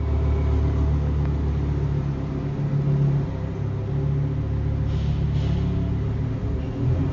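Lamborghini Huracán's V10 engine idling steadily, with a low even rumble and no revving, echoing in an underground car park.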